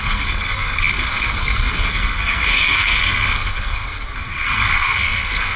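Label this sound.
snow sliding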